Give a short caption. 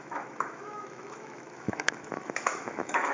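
Hands handling shrink-wrapped Topps Triple Threads card boxes and peeling off the plastic wrap.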